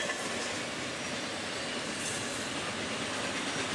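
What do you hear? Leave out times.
Double-stack intermodal well cars rolling past, steel wheels clattering rhythmically over the rail joints.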